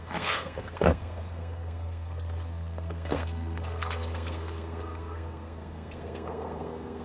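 Camera handling noise: a brief rustle and a few sharp clicks and knocks as the camera is moved through a car cabin, over a steady low hum.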